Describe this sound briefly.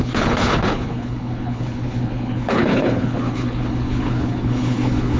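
Large loaves of bread handled on a stainless-steel worktable.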